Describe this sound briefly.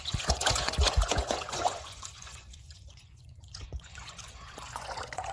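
Water poured from a jug into a stainless steel bowl, splashing and gurgling against the metal.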